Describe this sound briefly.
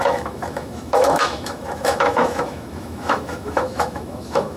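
Plastic body shroud of a Pride Jazzy Select 6 power chair being pressed back into place over the base by hand: a series of short plastic clicks and knocks.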